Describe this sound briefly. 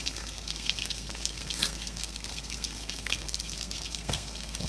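Light rain falling steadily on a concrete slab and lawn: an even hiss sprinkled with the close ticks of single drops landing.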